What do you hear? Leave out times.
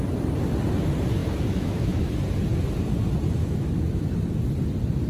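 Heavy storm-driven ocean surf breaking onto a sandy beach: a steady low rumble of crashing waves with the hiss of foam washing up the sand.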